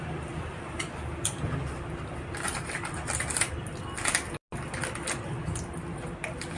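Short clicks and crackles of Oreo biscuits being bitten and chewed, with a plastic biscuit packet crinkling as a hand reaches into it about two and a half to four and a half seconds in, over a low steady background hum. The sound cuts out for an instant about four and a half seconds in.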